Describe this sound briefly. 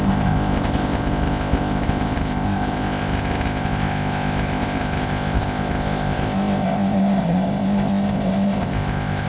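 Onboard sound of a winged dirt-track race car's engine running hard.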